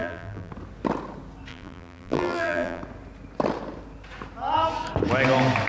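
Tennis rally: the ball struck by rackets about every second and a quarter, five hits in all, with a player's grunt on some of the shots. Voices rise near the end as the point finishes.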